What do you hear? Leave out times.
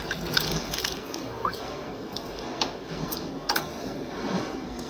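Water dripping and splashing into a plastic bucket as a small planted cup is watered by hand over it, in a run of short irregular splashes and drips.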